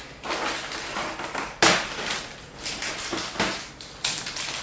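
Plastic lure packets rustling and crinkling as they are handled, with a few sharper clicks, the loudest a little under two seconds in.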